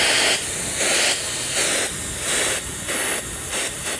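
Dyson Airwrap hair styler blowing air: a steady rushing hiss over a thin, high motor whine. The rush jumps louder and softer every half second or so as the barrel moves.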